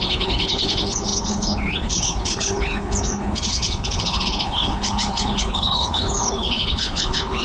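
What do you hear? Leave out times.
A chorus of wild songbirds chirping and trilling throughout.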